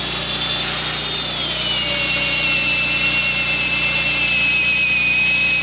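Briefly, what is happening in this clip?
A petrol generator starts up with a rising pitch and runs with a steady low hum.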